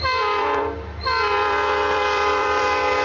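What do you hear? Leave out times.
Diesel locomotive air horn on a Norfolk Southern EMD SD40-2 at a grade crossing: a short blast.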